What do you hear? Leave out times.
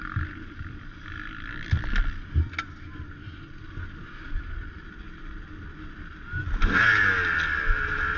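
Dirt bike engine heard from the rider's helmet.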